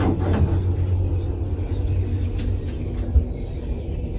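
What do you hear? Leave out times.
Outdoor ambience: a steady low rumble under a thin, steady high whine.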